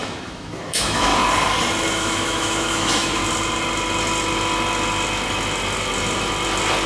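Vacuum pump switching on about a second in and then running steadily, a motor hum with several steady whining tones over a hiss, as it pumps the air out of the bell jar around the oil.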